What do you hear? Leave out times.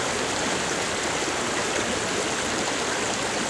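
Steady rushing and rippling of a shallow creek's flowing water.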